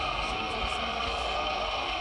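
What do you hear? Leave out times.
Steady diesel-truck engine sound from radio-controlled model trucks, running evenly with a low rumble underneath.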